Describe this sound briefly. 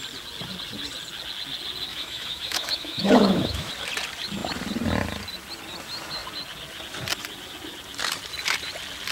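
Two deep, loud animal calls.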